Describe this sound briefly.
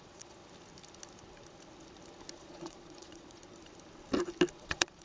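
Underwater coral-reef crackle: a steady scatter of sharp clicks typical of snapping shrimp, over a faint steady hum.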